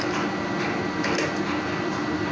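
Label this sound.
engine room work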